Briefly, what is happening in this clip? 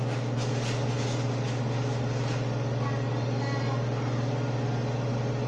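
Steady low mechanical hum.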